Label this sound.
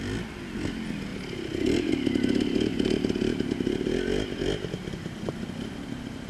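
motorcycle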